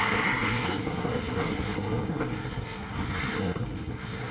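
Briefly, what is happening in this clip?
Race car's engine driven hard on a hill-climb run. The revs climb and fall again and again through gear changes and lifts for corners.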